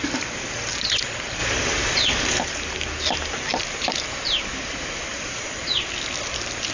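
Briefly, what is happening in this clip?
Knife and fork clinking against a plate while a braised pork leg is carved.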